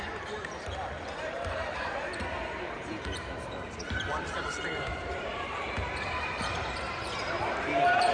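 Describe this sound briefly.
Basketball dribbled on a hardwood court in a large arena: repeated low thumps under a steady murmur of crowd voices.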